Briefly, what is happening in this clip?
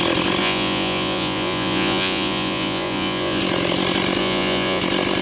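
Stihl 026 Magnum two-stroke chainsaw running with no cut.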